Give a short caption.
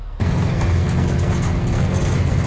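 A vintage VW split-window bus's air-cooled flat-four engine running under load while driving up a dirt trail, with frequent short knocks and rattles over the rough ground.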